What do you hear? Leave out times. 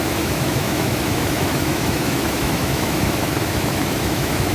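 Swollen river in flood, its floodwater rushing past in a loud, steady roar.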